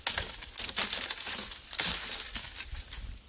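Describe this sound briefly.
Machete chopping into thin woody stems: sharp strikes at irregular intervals.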